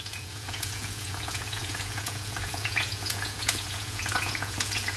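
Hot oil sizzling and crackling as whole bitter gourds fry in a frying pan, with scattered pops that grow busier over the seconds. A low steady hum sits underneath.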